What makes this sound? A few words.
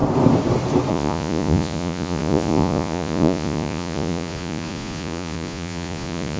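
thunder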